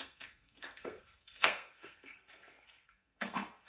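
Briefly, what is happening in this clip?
Paper wrapping on a handbag strap rustling and crinkling as it is pulled off by hand, in short scattered bouts.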